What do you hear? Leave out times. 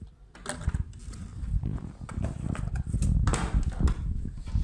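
A cardboard toy box and its plastic packaging being opened and handled: rustling, clicks and tearing.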